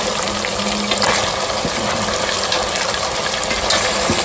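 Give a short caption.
Goat head and trotter pieces sizzling as they go into hot oil and masala in a steel pressure cooker.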